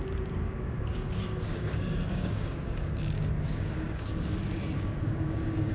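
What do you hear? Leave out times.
Steady low engine-like rumble with a faint hum, and a few short scrapes of a digging tool working soil in the hole.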